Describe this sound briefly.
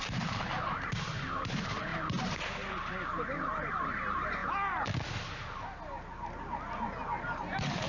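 Black-powder muskets firing in ragged volleys.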